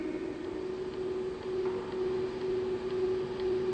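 Room tone: a steady hum holding one pitch, with a fainter lower tone, over a soft hiss.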